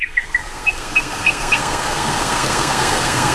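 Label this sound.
creek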